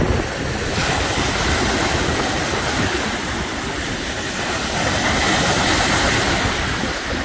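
Lake Michigan waves washing onto the beach, a steady surf noise that swells twice, with wind rumbling on the microphone.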